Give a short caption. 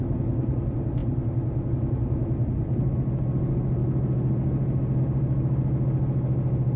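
Semi truck's diesel engine droning steadily at highway cruise, with road and tyre rumble, heard from inside the cab.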